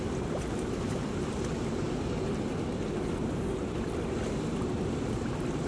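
Steady rush of turbulent water churning out of a dam spillway, an even low-pitched wash with some wind on the microphone.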